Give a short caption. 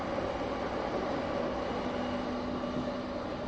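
Inside a JR Sobu Rapid Line E217-series electric train picking up speed: a motor whine slowly rises in pitch over the steady rumble of wheels on rail, with a few knocks, gradually getting louder.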